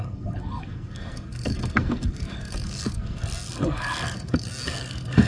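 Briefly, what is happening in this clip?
Spinning fishing reel being cranked as a fish is reeled in, its gears whirring with scattered sharp clicks.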